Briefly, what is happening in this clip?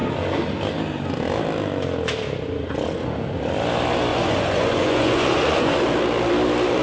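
Motorcycle engines revving as the bikes ride round inside a steel-mesh Globe of Death, the engine pitch swinging up and down with each lap.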